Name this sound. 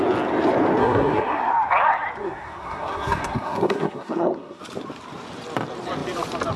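jet aircraft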